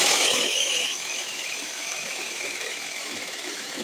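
Cordless drill spinning a 1.5-inch spade bit through a 2x4, with the motor running under load and the bit chewing wood. It is loudest for about the first second, then runs lower and steadier, and cuts off abruptly a little after four seconds in.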